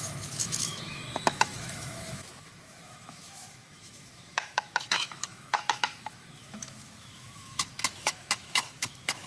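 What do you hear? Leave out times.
Wooden pestle pounding salt and red chilli in a wooden mortar: sharp knocks in bursts.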